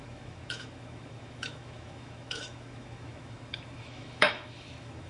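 A drinking glass set down on a stone countertop with one sharp knock about four and a half seconds in, after a few faint short sounds while she drinks. A steady low hum lies underneath.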